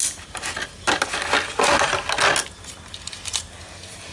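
Clear plastic packaging bag crinkling and hard plastic toy parts clicking as a Transformers Skipjack figure is handled and lifted out of the bag. It comes in a few short bursts of rustling and clatter, the loudest about two seconds in, then softer handling.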